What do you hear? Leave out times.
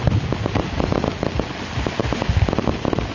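Fireworks display: aerial shells bursting amid a dense, unbroken crackle of many small rapid pops from crackling stars.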